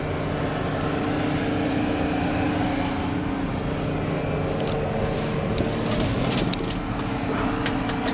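383 stroker small-block V8 idling steadily, heard from inside the cab, with a few light clicks in the middle. Right at the end it begins to rev.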